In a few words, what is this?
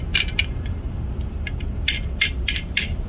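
die-cast model car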